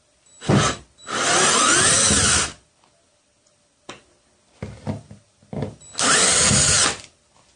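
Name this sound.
cordless drill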